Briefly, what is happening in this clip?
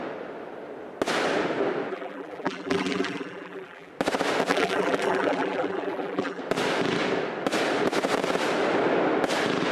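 Firework cakes (multi-shot batteries) firing a continuous barrage: rapid, overlapping bangs and bursts with crackle, each trailing off into the next.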